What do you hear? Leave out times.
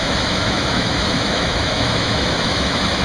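Steady rush of a mountain stream running over rocks and a small waterfall, an even roar of water that does not change.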